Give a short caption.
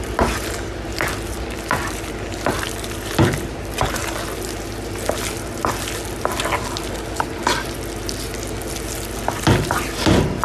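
A utensil stirring shredded and cubed cheese in a glass mixing bowl.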